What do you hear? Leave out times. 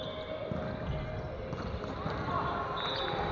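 Indoor volleyball play on a wooden gym floor: players' voices and calls, with the ball being struck and bouncing, and short high squeaks of sneakers on the boards.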